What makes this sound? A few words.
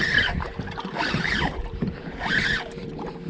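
water lapping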